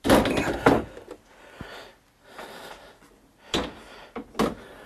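A heavy breath of effort right after lifting the Q'Nique 16x Elite longarm quilting machine, then two sharp knocks later on as the machine is set and settled on its carriage.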